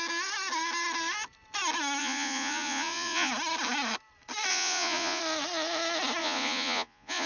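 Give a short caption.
Handheld circular saw running and cutting through wood siding, its motor pitch wavering up and down under load.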